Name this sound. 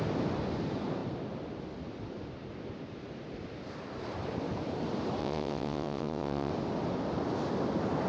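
ocean waves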